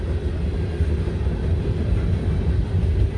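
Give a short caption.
Freight train cars rolling past close by: a steady, heavy rumble of steel wheels on the rails.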